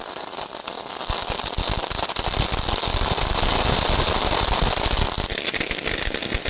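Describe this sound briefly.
Ground fireworks burning: fountains and crackling 'dino egg' fireworks.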